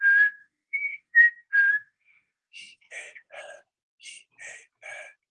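A man whispering a series of vowels. Each short whisper carries a whistle-like pitch, his second formant, and the pitch steps down over three vowels, then the pattern repeats. A run of fainter, breathier whispers follows.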